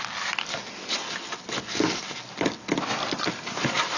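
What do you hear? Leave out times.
Corrugated cardboard being torn and picked apart by hand, close to the microphone: irregular crackling rips and scratchy tearing of its paper layers.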